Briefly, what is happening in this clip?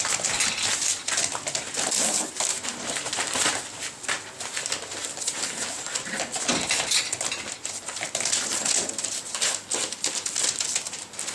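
Poodle puppies playing and tugging at a plastic sheet.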